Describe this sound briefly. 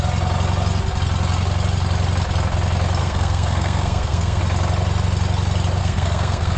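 Fiat 126p's 600 air-cooled two-cylinder engine catches and runs at idle with a steady low pulsing beat, the car having refused to start before.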